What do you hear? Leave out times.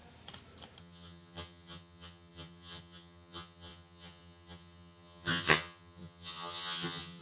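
Light, irregular clicks and taps of a small screwdriver working at the plastic base of a Dell Inspiron laptop.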